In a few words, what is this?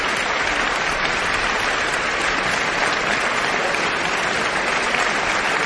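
applause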